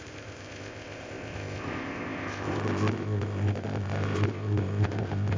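2000-volt arc from a microwave oven transformer buzzing with a deep mains hum, faint at first, then loud from about two and a half seconds in, broken by about five sharp snapping cracks.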